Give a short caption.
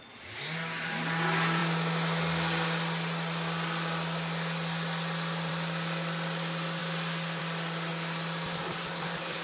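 Random orbital sander with a dust-extractor hose, sanding rust off a cast iron table saw top with wood sandpaper.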